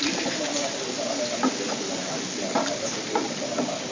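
Hot frying oil sizzling steadily in a wok as golden-fried fish pieces are lifted out to drain, the heat just turned off, with a few sharp clicks of metal tongs against the slotted metal strainer and pan.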